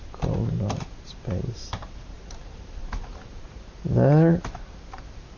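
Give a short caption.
Typing on a computer keyboard.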